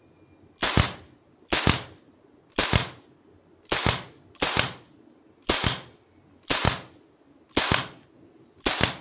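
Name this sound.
BB pistol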